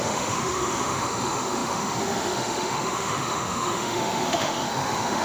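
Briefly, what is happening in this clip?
Handheld butane gas-canister blowtorch burning with a loud, steady hiss.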